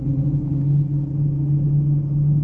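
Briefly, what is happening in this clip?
Bicycle riding noise on pavement: a steady low rumble and hum from the tyres rolling and wind on the camera, with a few faint clicks.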